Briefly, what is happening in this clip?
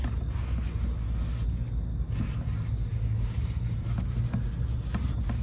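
Paper towel rubbing over the ridged plates of a small electric contact grill, wiping grease out in irregular scrubbing strokes, over a steady low rumble.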